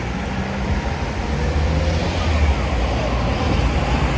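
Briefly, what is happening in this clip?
Road traffic.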